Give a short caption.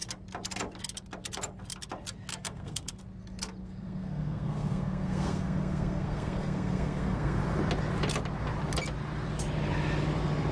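Rollback tow truck's engine running steadily at idle.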